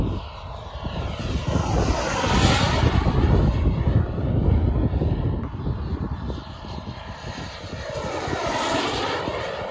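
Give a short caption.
CARF Bolt RC model jet's JetCat turbine at speed, making two fly-by passes. Each is a jet whine that swells as the plane approaches and fades as it goes away with a sweeping, phasing sound.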